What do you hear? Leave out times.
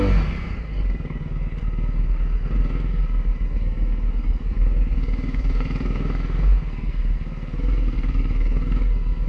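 KTM ATV engine running along a dirt trail.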